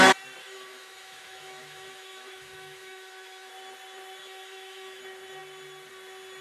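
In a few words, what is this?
orbital sander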